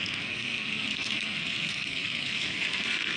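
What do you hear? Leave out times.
Freezing rain falling steadily, a constant hiss made of many small ticking drops.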